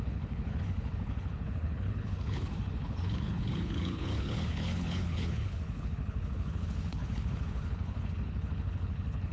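ATV engines: one idling steadily close by, with a pulsing low throb, while another ATV's engine revs up louder for a couple of seconds around the middle as it drives up past on the slope.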